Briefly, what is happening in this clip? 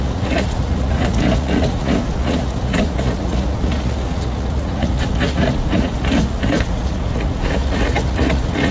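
Beaver chewing.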